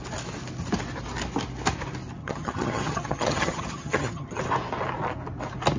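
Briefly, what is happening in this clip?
A cardboard product box being opened and unpacked by hand: irregular scrapes and clicks from the flaps, with bubble wrap and loose charging cords being handled.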